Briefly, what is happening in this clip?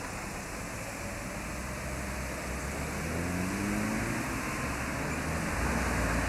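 Street traffic.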